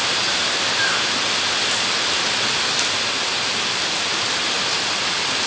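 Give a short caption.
Steady rain falling on a wet tiled courtyard and potted plants, an even, unbroken hiss.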